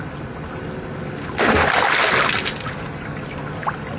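A wooden spear stabbed into shallow creek water about one and a half seconds in: a sudden splash that dies away over about a second.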